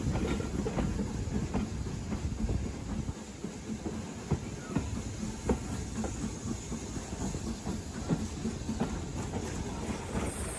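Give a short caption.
A passenger train running along the line, heard from an open carriage window: a steady rumble of wheels on the rails with irregular clicks over the rail joints and a rushing hiss.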